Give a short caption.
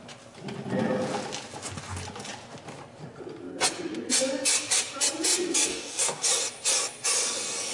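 Compressed-air electrostatic powder-coating gun spraying black powder.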